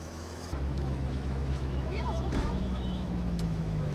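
A motor vehicle's engine running close by, a low steady hum that sets in under a second in and shifts pitch a little, with road traffic noise and faint voices.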